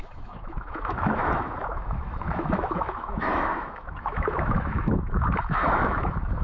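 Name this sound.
water splashing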